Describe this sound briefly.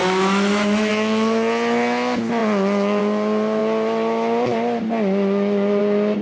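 Slalom car's engine revving hard and easing off as it weaves through cones, the pitch repeatedly climbing and dropping with lifts and gear changes, with tyres squealing.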